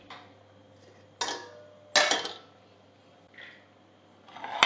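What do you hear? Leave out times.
Steel cookware and a serving spoon clinking and scraping as food is dished out onto a plate.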